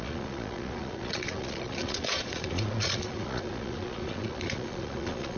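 Small plastic Nendoroid figure parts clicking as they are pressed together by hand: a handful of sharp clicks, the loudest about two seconds in.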